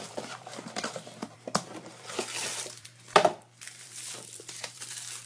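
Cardboard box and plastic packaging rustling and crinkling as packets are pulled out of a hair dye kit, with scattered sharp clicks and knocks, the loudest about three and a half seconds in.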